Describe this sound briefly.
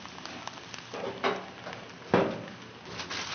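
Foil-wrapped seafood packets sizzling and crackling on a gas grill, a steady fine crackle of small pops.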